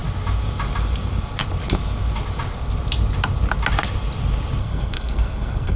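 Fireplace fire crackling faintly: scattered sharp pops and snaps, about eight of them and a few in quick pairs, over a faint low rumble.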